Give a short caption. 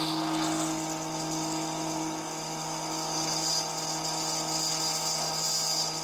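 Milling machine with an endmill cutting a steel T-nut blank clamped in a vise: a steady spindle hum under a high cutting whine.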